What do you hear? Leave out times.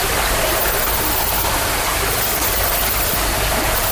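Steady rushing, water-like noise.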